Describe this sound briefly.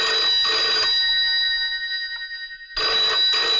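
Telephone ringing: two long rings, each a steady chord of high tones.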